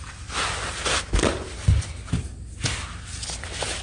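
Handling sounds: a few light knocks and rustles as a wooden cutting board and a shop towel are handled on a paper-covered worktable, with the towel starting to wipe sanding dust off the board.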